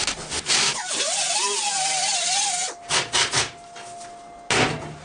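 Hiss of high-temperature paint sprayed from an aerosol can in a series of spurts, one long stretch of about two seconds among them, with a faint whistling tone under it.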